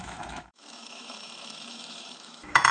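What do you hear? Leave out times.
Pots cooking on a gas stove.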